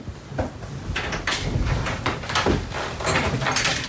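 Irregular clicks and knocks, as of objects being handled or moved, with a heavy thump about four seconds in.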